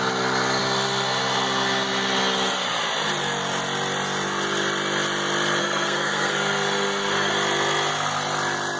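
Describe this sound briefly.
A 50cc youth ATV engine held at high revs in a stationary burnout, its rear tyre spinning on wet, lubed ground.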